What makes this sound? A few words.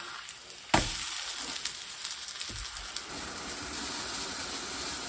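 frying pan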